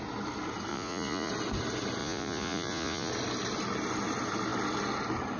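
Water rushing in through the detergent dispenser drawer of a Samsung front-load washing machine as its inlet valve fills the drum: a steady hiss that swells slightly and eases off near the end. A single sharp knock about one and a half seconds in.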